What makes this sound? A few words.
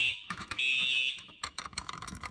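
fire alarm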